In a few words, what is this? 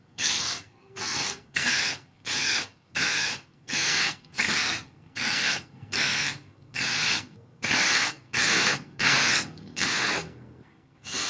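spray paint can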